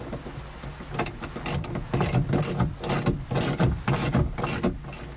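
Ratchet wrench with a long 18 mm socket clicking in short runs, starting about a second in, as it tightens the nut on a seatbelt retractor's mounting bolt.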